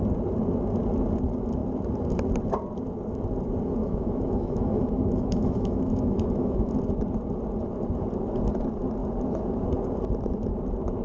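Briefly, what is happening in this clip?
Steady low rumble of wind buffeting a handlebar-mounted camera's microphone, mixed with a road bike's tyres rolling on an asphalt path.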